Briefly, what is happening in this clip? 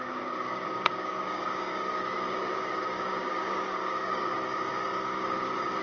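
Zontes G1X 125 scrambler's 125 cc single-cylinder engine running under way.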